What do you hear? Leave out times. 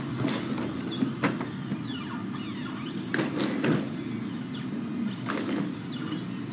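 Boston Dynamics Atlas humanoid robot moving about: the steady whir of its hydraulic pump.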